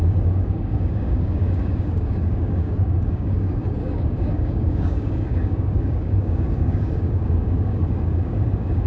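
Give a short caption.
Steady low rumble of a car driving at road speed, heard from inside the cabin.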